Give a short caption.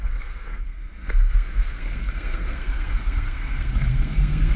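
Wind buffeting an action camera's microphone during a fast run down a groomed ski slope, a steady low rumble. Over it, the hiss of edges carving across the snow swells and fades with each turn.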